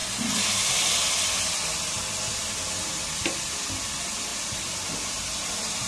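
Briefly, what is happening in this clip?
Onion and spice masala sizzling steadily in an aluminium pressure cooker on a gas burner.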